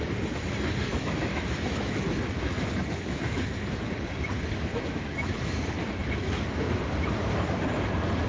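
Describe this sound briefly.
Tank cars of a Union Pacific manifest freight train rolling past close by: a loud, steady rumble of steel wheels on rail, with clickety-clack as the wheels pass over the rail joints.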